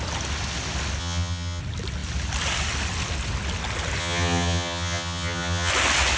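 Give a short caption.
Small lake waves lapping and splashing against shoreline rocks.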